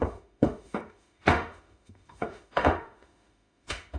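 Rolling pin rolling out a ball of bread dough on a work surface, knocking against it about six times at an irregular pace.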